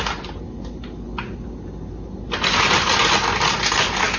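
A plastic packet of frozen shredded coconut crackling and rustling as it is shaken out into a bowl. The rapid crackle stops about half a second in, leaving a few single clicks, and starts again densely about two and a half seconds in.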